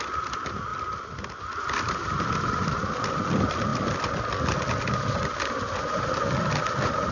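Bajaboard GX4 electric off-road skateboard rolling along a dirt trail at a slow, steady speed: a steady high whine from its electric motors over the rumble of the wheels on dirt and leaves, with scattered clicks and knocks. The rumble grows louder about one and a half seconds in.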